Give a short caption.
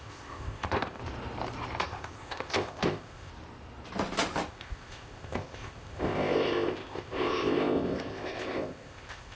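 Workbench handling noises.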